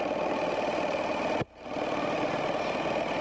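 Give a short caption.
A small engine running steadily with a buzzing, even note.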